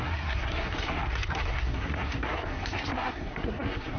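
Mountain bike descending a trail at speed: wind rumbling on the microphone, with a rapid run of clattering and crackling from the tyres and bike on the rough ground.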